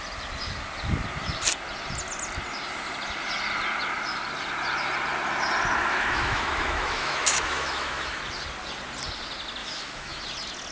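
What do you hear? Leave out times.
Windy countryside ambience.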